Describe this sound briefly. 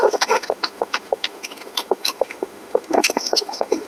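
A person chewing and biting crunchy food, with many short, irregular crunches and clicks.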